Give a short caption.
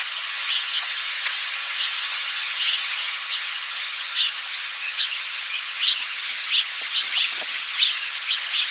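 Small birds chirping in short, scattered calls over a steady outdoor hiss.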